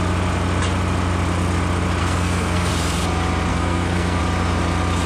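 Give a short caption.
Blockbuster firewood processor running steadily as it cuts and splits softwood logs. A hissing rush rises and falls away several times as the machine cycles, over a few faint knocks of wood.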